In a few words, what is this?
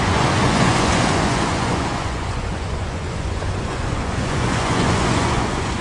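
ocean waves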